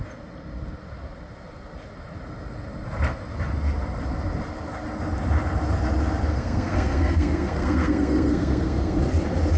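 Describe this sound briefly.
Bombardier Flexity 2 tram running on street track.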